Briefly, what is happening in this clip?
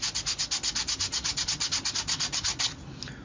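Hand sanding of a wooden toy with a sandpaper-tipped stick.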